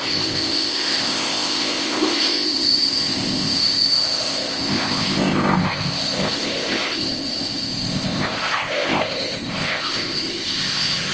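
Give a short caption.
Radio-controlled model helicopter flying overhead.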